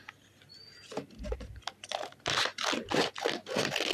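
Scissors cutting through folded lined-paper gift wrapping: a run of crisp, crunching snips that starts about a second in and grows louder and denser about halfway through.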